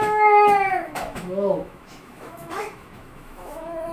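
Baby crying: one long wail that falls away about a second in, a few short whimpers, then another cry starting near the end.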